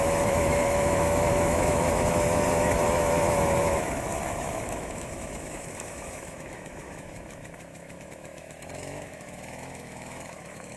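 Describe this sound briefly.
Tomos moped's small two-stroke engine running under way on a gravel road, heard through a gimbal camera's built-in microphone with road and wind noise.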